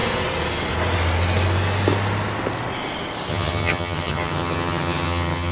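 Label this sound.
rumble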